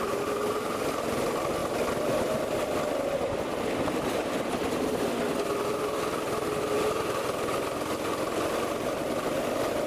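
Go-kart's small engine running at speed, heard from the driver's seat, its pitch slowly rising and falling as the kart speeds up and slows.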